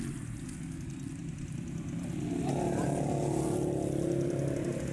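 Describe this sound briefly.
Street traffic: a steady low engine hum.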